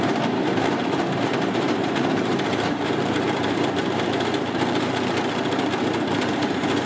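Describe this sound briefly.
Converted Harbor Freight mill drill cutting hot-rolled steel with a 3/8" two-flute end mill at 850 RPM, a steady grinding cutting noise from the spindle and tool in the work. Compressed air from a hand blow gun hisses in several bursts over it, clearing chips from the cut.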